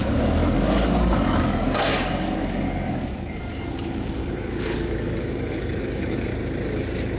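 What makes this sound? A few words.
forklift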